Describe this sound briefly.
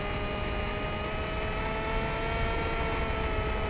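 Electric motor and propeller of a Sky Shadow S800 flying wing in flight, heard from the onboard camera.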